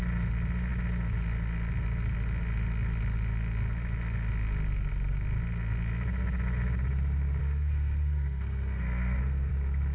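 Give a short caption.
Yamaha WaveRunner personal watercraft engine, heard from on board, running steadily at cruising speed with no big changes in pitch.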